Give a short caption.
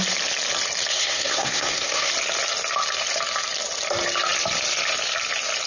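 Chicken wings deep-frying in hot oil.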